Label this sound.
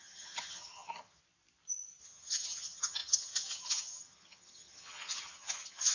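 dry leaves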